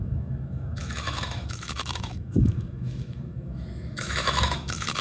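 Crisp fried garlic sev crunching and crackling as it is crushed between the palms, in bursts about a second in and again near the end. A single dull low thump, the loudest sound, comes a little after halfway.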